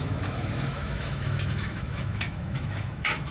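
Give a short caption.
Metal tools and bicycle parts clinking and knocking during repair work.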